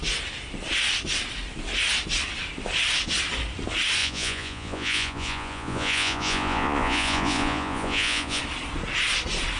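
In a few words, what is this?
footsteps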